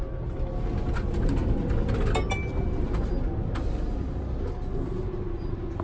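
Low, steady rumble of a Scania Interlink MD bus heard from inside the passenger cabin, with a few light clicks and rattles about two and a half seconds in and single clicks later on.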